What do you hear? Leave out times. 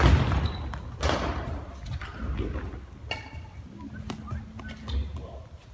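Badminton rally: rackets hitting the shuttlecock in quick sharp strikes, with thudding footfalls on the court, echoing in a large hall.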